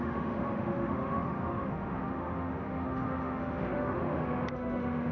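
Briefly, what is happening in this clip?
Approaching Norfolk Southern freight train: a steady diesel-locomotive drone with rumble, several held tones over a noisy haze.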